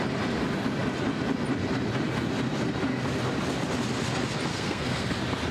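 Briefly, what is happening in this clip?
Freight train of boxcars and tank cars rolling past at a steady speed: a steady rolling noise of steel wheels on rail, with occasional faint clicks.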